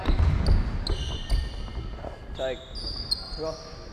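Basketballs bouncing on a hardwood gym floor, mostly in the first second or so, in a large echoing hall. High squeaks, from sneakers on the court, follow through the rest.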